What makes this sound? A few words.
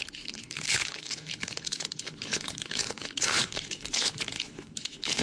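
plastic wrapper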